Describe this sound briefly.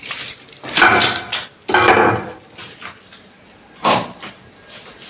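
Four loud clattering knocks of hard objects, with fainter knocks between them, each dying away with a short ringing tail.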